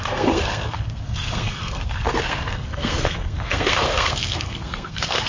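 Hooked fish thrashing and splashing at the water's surface as it is reeled in close, in irregular bursts of splashing.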